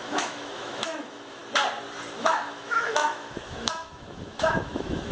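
A baby slapping its hands on a bed sheet in a steady rhythm, about one slap every 0.7 seconds, several slaps followed by a short high squeal from the baby.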